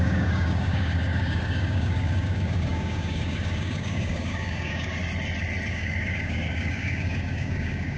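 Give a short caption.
Amtrak GE Genesis diesel locomotive and its Amtrak Cascades train arriving alongside.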